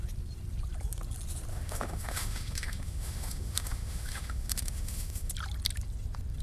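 Hands groping in shallow muddy water: faint scattered splashes and drips, over a steady low rumble.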